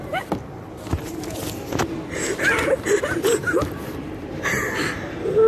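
Women's voices giggling and making short wordless exclamations, with a few sharp knocks, the loudest right at the start.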